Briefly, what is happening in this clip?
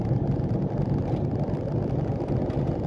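Truck's diesel engine running steadily with road noise, heard from inside the cab while driving.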